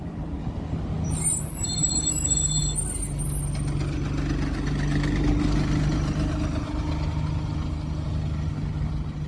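Single-deck bus engine running as the bus drives slowly past close by, with a brief high-pitched brake squeal about a second in, followed by the rumble and hiss of the bus going by.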